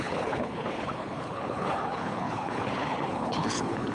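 Steady wind noise on the microphone, with the rustle of a shiny velvet church robe being pulled on over someone's head.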